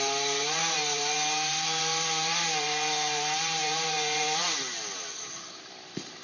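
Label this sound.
chainsaw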